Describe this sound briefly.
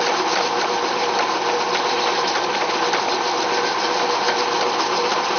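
A machine running steadily with a constant-pitched hum that does not change.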